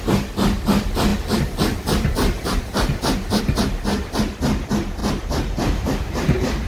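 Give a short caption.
Ivatt Class 2MT No 41241, a 2-6-2 tank steam locomotive, working hard with a fast, even beat of exhaust chuffs. Under it runs the steady rumble of its coaches rolling past on the rails.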